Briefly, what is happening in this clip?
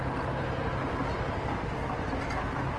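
Single PT6A turboprop engine and propeller of a KAI KT-1 Woongbi trainer aircraft droning as it moves along the runway.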